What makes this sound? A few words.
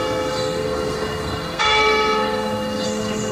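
church bell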